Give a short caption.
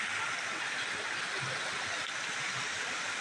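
Shallow rocky river running steadily over and between boulders, a constant rush of water.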